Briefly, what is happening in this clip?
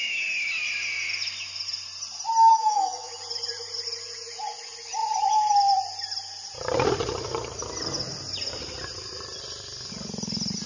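Animal calls.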